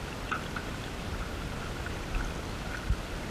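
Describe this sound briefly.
Canoe being paddled, heard muffled through a GoPro's waterproof housing.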